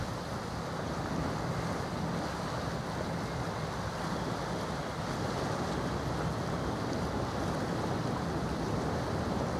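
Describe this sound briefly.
Steady shoreside ambience of wind on the microphone and water along the strait, with a faint low hum underneath.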